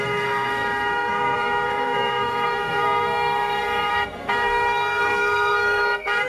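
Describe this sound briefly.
Several car horns honking together in long, held celebratory blasts from a slow convoy of cars.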